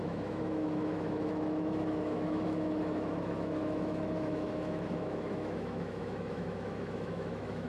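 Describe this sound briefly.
Argo amphibious ATV's engine running while it drives on its tracks.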